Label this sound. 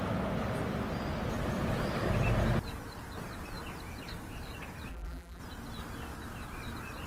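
bird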